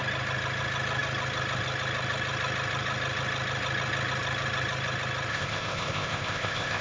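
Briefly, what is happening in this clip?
Toyota Hilux Vigo 3.0 diesel (1KD-FTV four-cylinder common-rail turbodiesel) running steadily at idle after its overhaul.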